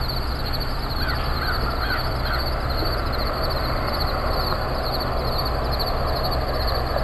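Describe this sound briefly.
Outdoor dawn ambience: a steady low rumble under a high, evenly pulsing insect chorus, with scattered bird calls.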